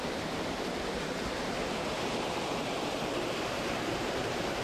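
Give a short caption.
Mountain stream water rushing over rocks, a steady loud hiss.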